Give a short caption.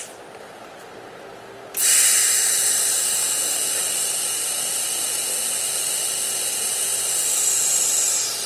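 DC TIG welding arc on stainless steel at 75 amps, a steady high hiss while the plates are tacked.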